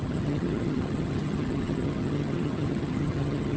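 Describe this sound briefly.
Steady cockpit noise of an Airbus A340-300 in flight on approach with flaps extended: an even rushing of air and systems hum, strongest in the low range, with no change.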